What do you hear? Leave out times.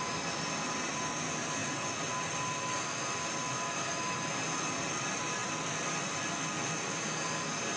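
Open-end rotor spinning machine with 600 spinning positions running at full speed: a loud, steady whir with a constant high whine.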